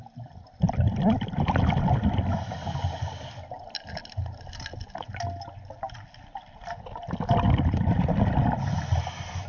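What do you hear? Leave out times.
Scuba diver breathing underwater through a regulator.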